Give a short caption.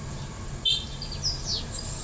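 Car driving slowly, heard from inside the cabin: a steady low road and engine rumble.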